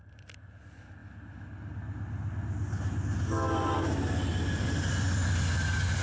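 Amtrak GE P42 diesel locomotive approaching and passing, its engine rumble growing steadily louder for about four seconds and then holding loud. A short horn blast sounds about three and a half seconds in.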